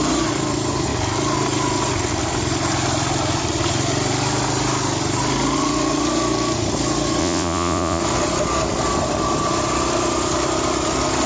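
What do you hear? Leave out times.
ATV engine running steadily while riding, its pitch rising and falling now and then with the throttle.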